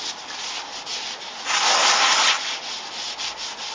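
Hand rubbing on the flat metal gasket face at the front of a Ford engine block as it is cleaned up after the old gasket was scraped off: scrubbing and wiping strokes, with one longer, louder stroke about two seconds in.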